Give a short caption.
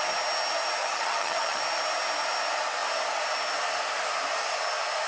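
Wet/dry shop vacuum motor running steadily with a high whine while its hose sucks up fine white powder.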